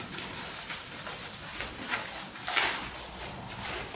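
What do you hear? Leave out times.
Corrugated cardboard handled by hand: sheets folded, creased and slid over a tiled floor.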